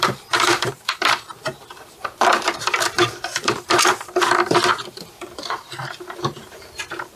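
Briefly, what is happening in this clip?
Irregular clicks, taps and rubbing as an earth cable and flexible conduit are pushed and pressed into white plastic cable trunking by gloved hands.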